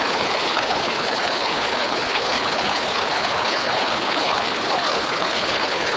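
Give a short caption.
Steady, loud rush of wind over a camera mounted on an aircraft's wing in flight, an even noise with no distinct engine note.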